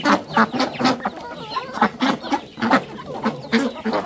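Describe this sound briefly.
A flock of chickens clucking and calling busily as they feed.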